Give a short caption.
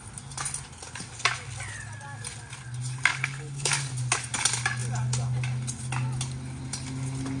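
Wooden batons clacking against each other and against steel plate armour in an armoured melee: irregular sharp knocks.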